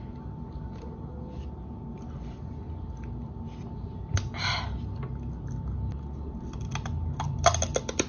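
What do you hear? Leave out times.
Close-up crunching and chewing of crispy fried snack pieces.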